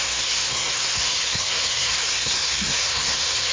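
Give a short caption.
Ground beef frying in a nonstick pot with a steady sizzle, diced onion and bell pepper just added, with occasional light scrapes and taps of a silicone spatula stirring.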